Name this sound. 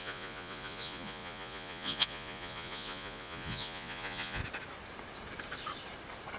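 bird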